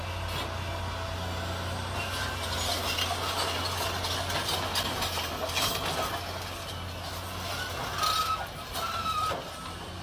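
Caterpillar hydraulic excavator's diesel engine running with a steady low drone, while rocks clatter and knock as the machine works a pile of blasted rock. Two short high whines sound near the end.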